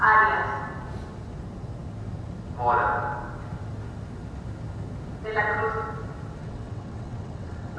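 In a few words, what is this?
recorded voice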